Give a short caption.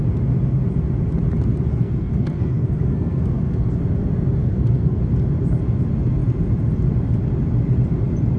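Airliner cabin noise during landing: the jet engines and airflow make a steady low rumble.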